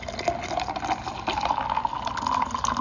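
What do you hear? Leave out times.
Watermelon juice poured in a thin stream into a tall glass over ice cubes.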